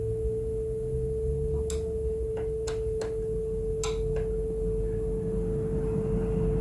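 Steady single-pitch calibration tone from the Akai GX-F90 cassette deck, recorded and heard back off tape while its record-calibration trimmers are adjusted, over a low hum. A few small clicks come between about one and a half and four and a half seconds in.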